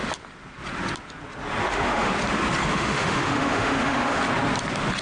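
A car passing on the street, its noise swelling in about two seconds in and staying loud, over a few sharp clicks of a metal spoon against a plastic bowl as cornstarch and water are stirred.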